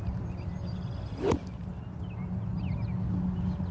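A single golf practice swing: a quick whoosh of the club rising to a sharp swish about one and a half seconds in.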